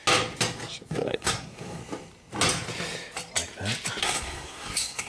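Metal exhaust parts being handled on a steel workbench: irregular clinks, knocks and scrapes.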